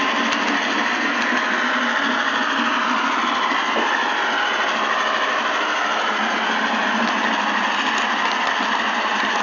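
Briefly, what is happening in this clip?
Model train running along the track, a steady whirring rattle of its small motor and wheels picked up close by a camera riding on the train.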